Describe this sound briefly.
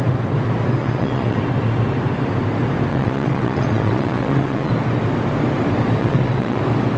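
JR 115-series electric multiple unit departing, its motors and wheels running steadily as the train pulls out along the platform.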